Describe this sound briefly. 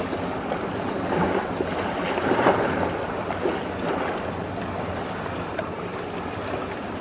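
Harbour ambience.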